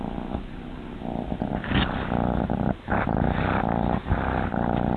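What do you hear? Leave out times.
Calico kitten purring close by, the purr rising and falling in uneven waves.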